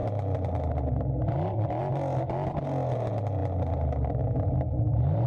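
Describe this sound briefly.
1994 Camaro Z28's LT1 V8 through an SLP Loudmouth exhaust.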